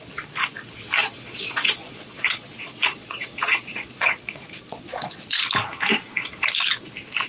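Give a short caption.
Close-miked chewing and wet mouth sounds of a person eating shrimp angel hair pasta and crusty bread: irregular smacks and clicks.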